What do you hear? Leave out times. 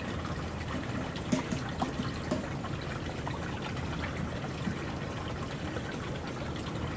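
Steady trickling of water running into a shallow pond.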